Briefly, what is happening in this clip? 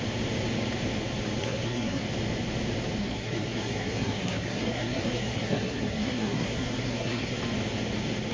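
Cessna 172's piston engine and propeller running steadily in cruise flight, a constant drone heard from inside the cabin.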